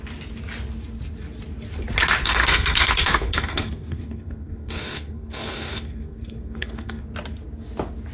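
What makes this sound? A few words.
sprayer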